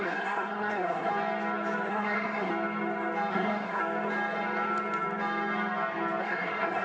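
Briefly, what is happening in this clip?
Church bells pealing without a break, many bell tones ringing and overlapping at a steady level.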